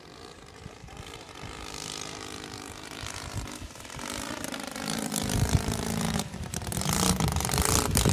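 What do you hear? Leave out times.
Valach 120 B2-4T four-stroke twin engine and propeller of a 1:3-scale RC Savage Bobber model plane in flight, a steady drone.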